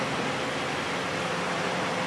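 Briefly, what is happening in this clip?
Steady drone of a ferry under way heard from its open deck: a constant engine hum under an even rushing noise of air and water.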